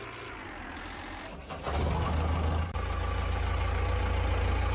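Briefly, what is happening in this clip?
A vehicle engine running at idle, rising and falling in pitch a couple of times.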